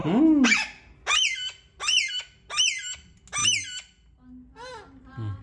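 Rose-ringed parakeet calling: a long falling call, then four sharp, high screeches in an even row about three-quarters of a second apart, then a few softer calls near the end.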